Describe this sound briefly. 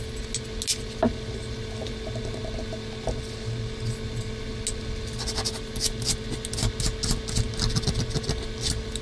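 Light clicks and knocks of small wooden plane-body parts being handled and fitted together by hand.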